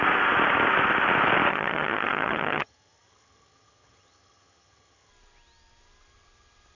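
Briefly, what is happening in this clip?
A Cessna 172's six-cylinder Continental O-300 engine and propeller running at taxi power, heard as a steady noise through the cockpit headset intercom. This is an engine that has lost power and runs rough, which the pilots suspect is a bad spark plug.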